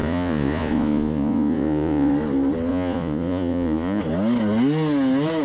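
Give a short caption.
Enduro motorcycle engine revving up and dropping back over and over.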